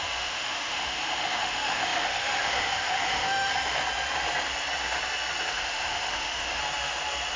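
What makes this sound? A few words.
band saw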